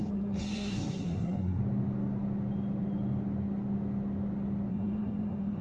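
A steady low hum throughout, with a brief scratchy stroke of a marker on a whiteboard about half a second in.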